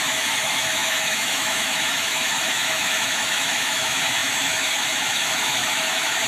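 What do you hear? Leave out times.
Band sawmill running steadily with its blade turning free, not yet in the wood: a steady whir.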